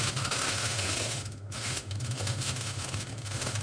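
Aluminium foil crinkling and crackling as hands fold it into a packet, quick irregular crackles with a short pause about one and a half seconds in, over a steady low hum.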